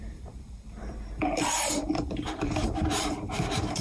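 Blanket fabric rubbing and rustling close against the microphone in uneven scrapes, starting about one and a half seconds in.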